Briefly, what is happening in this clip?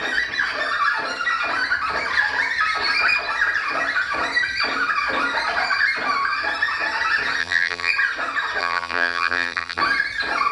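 Improvised solo cello, played live.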